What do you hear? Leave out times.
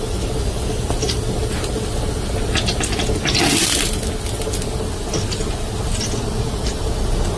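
A rack of ribs roasting on a rotisserie spit, its fat sizzling and crackling with scattered sharp pops.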